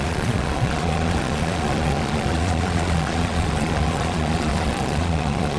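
Fishing boat underway at sea: a steady engine drone with water rushing along the hull.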